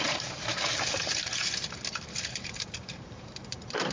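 A run of light clicks and clinks, with one sharp knock about four seconds in.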